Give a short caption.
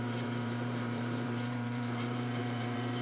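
CNC-retrofitted Bridgeport vertical milling machine running its program with the spindle turning: a steady electrical hum from its motor.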